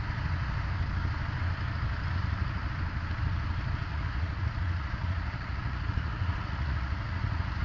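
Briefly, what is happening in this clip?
Heavy lorry's diesel engine running close by, a steady low rumble that grows heavier for a while.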